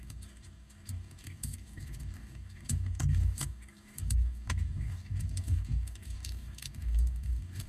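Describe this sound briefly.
Light clicks and small metallic rattles of a mic cable and its metal XLR connectors being handled, with irregular soft low bumps of handling.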